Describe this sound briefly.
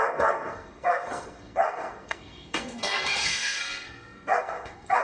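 German shepherd barking aggressively in repeated volleys of several quick barks with short pauses between, guarding its home.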